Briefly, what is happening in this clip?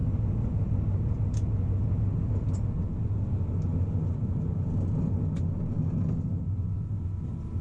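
Diesel-hydraulic engine of a DB Class 294 locomotive running with a steady low rumble, heard from the cab while the locomotive moves slowly.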